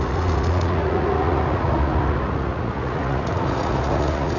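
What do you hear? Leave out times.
Stick arc welding with a Resanta 190 inverter welder: the arc crackles and sizzles in long runs.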